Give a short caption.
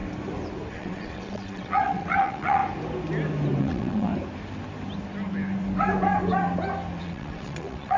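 A dog barking in quick runs of three or four barks.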